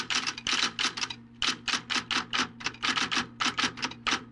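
Typewriter keys striking in a fast run, about six clacks a second with a couple of brief pauses, the effect that goes with text typed out letter by letter; a faint steady hum lies underneath.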